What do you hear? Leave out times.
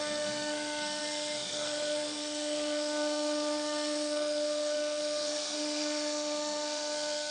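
CNC router spindle whining at a steady pitch while its bit cuts into a wooden door panel.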